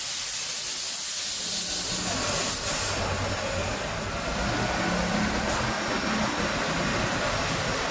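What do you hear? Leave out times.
Leather factory machinery running.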